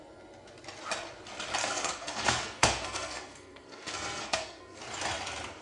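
Dyson-style toy stick vacuum running with a mechanical whirr, rising and falling in a few swells, with a couple of sharp clicks.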